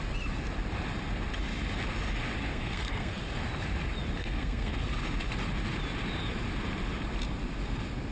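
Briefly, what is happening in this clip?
Water lapping and splashing against a kayak hull.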